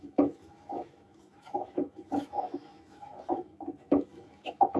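Wooden spatula stirring coconut milk in a metal pot, knocking and scraping against the pot's sides and bottom in irregular strokes, several a second, each knock making the pot ring briefly.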